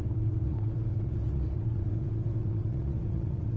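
A truck's engine and tyres droning steadily inside the cab while cruising on the highway, a constant hum that holds one pitch.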